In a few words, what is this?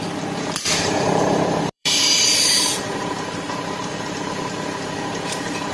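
grinding wheel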